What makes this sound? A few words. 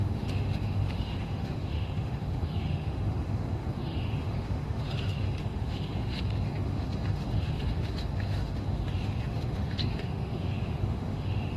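animal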